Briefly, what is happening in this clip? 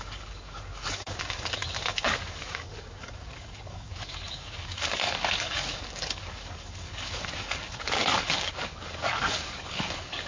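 Corn leaves and husks rustling and crackling in irregular bursts as ears of corn are picked by hand off the stalks.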